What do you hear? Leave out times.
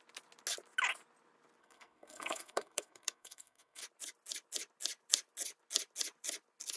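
Knife slicing an onion on a cutting board. A few scattered knocks come first.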